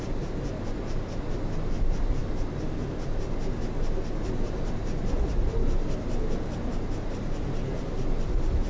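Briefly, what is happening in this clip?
2B graphite pencil scratching across drawing paper in rapid, repeated shading strokes.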